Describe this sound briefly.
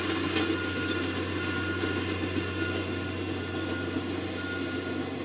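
Engine of a heavy work machine running steadily as it moves across the field.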